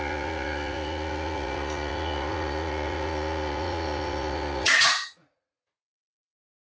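Portable air compressor motor running with a steady hum (a California Air Tools CAT-1P1060S) that stops about four and a half seconds in with a short, loud burst of hiss.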